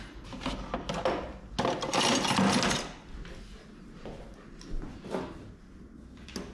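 Handling noises of a groomer picking up tools at a grooming table: knocks and clicks, a loud scuffling rush about one and a half to two and a half seconds in, then a few scattered sharp clicks near the end.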